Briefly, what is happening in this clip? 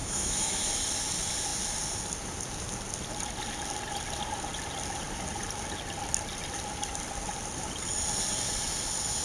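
Scuba regulator exhalation bubbles heard underwater.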